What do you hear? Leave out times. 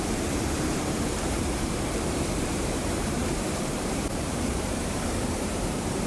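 Loud, steady rushing of a river waterfall pouring into a rocky pool.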